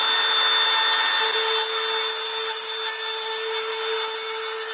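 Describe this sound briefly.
Compact trim router running at full speed with a steady high whine, its bit cutting into a plywood blank as the copy-carver carriage traces a pattern. The cutting noise rises and falls unevenly with the hand feed.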